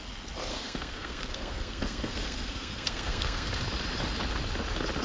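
Wind rumbling on the microphone with scattered clicks and rattles from travel over a wet, rocky trail.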